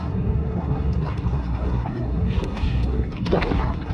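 Shallow water sloshing and trickling as a hooked garrick is brought in, with a few sharper splashes near the end.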